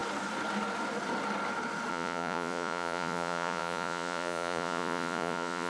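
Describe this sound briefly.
A motor running steadily, an even rushing noise with a constant high whine through it.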